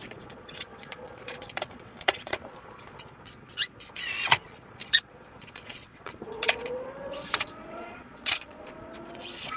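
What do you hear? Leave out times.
Cordless drill driving screws in short runs.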